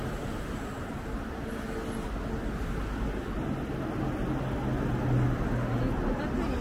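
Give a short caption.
Road traffic.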